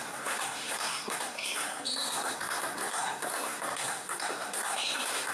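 Table tennis rally: the ball clicks sharply against bats and the table in quick back-and-forth succession, with a few short high squeaks in between.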